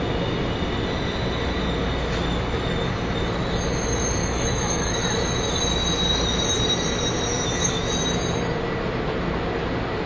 Dalin Station, Chiayi County - At the station platform
At the station platform, lunar New Year, birds sound, The train passed
Binaural recordings, Sony PCM D100+ Soundman OKM II